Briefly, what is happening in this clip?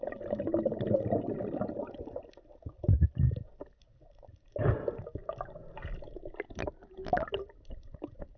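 Muffled underwater water noise picked up by a mask-mounted camera as a freediver moves through the water.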